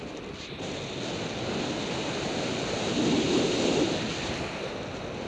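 Wind rushing over the microphone of a camera carried aloft by a hang glider in flight: a steady airflow noise that swells about halfway through and then eases.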